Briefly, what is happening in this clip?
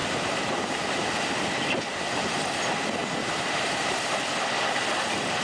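Loram shoulder ballast cleaner working its way along the track, its digging wheel, conveyors and rail cars running: a steady, dense rushing noise of machinery and ballast.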